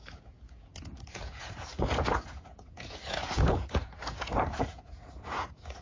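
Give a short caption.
Pages of a hardcover book being turned one after another.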